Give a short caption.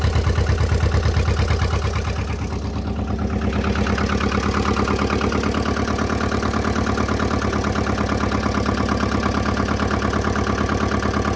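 Lombardini LDA 672 air-cooled two-cylinder diesel in a Valpadana 330 tractor idling steadily with an even beat, running after a cold start in frost.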